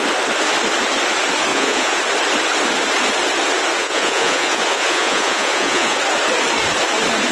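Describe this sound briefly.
Fast-flowing muddy floodwater rushing and churning over flooded ground, a steady, even rush of water.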